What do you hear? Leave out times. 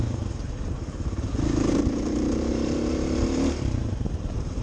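Dirt bike engine running under way on a gravel trail, its revs rising and falling with the throttle and dipping suddenly a few times.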